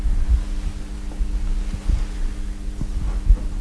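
A steady low electrical hum with soft, irregular low thumps.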